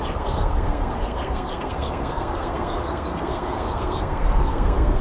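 Boeing 767-300 jet engines at takeoff power, a low rumble that grows louder near the end as the airliner rolls down the runway toward the listener. Short high bird chirps run throughout.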